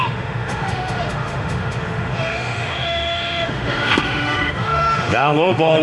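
Ballpark crowd noise with individual fans shouting, including one long held yell. About four seconds in there is a single sharp pop as an 81 mph pitch smacks into the catcher's mitt.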